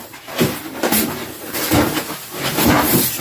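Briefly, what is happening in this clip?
Cardboard boxes being handled: the flaps of a large outer box opened and an inner box slid and lifted out, with rubbing, scraping and occasional sharp knocks of cardboard against the worktop.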